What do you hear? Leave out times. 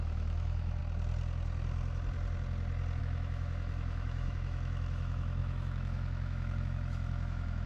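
An engine idling steadily with a low hum.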